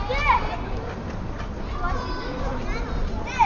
Tokyo, Arakawa, Higashinippori district - playground
kids playing in community playgroud